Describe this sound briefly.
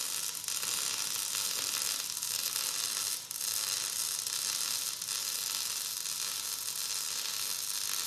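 Electric arc welding a fill pass into a weld-prepped joint in thick steel plate.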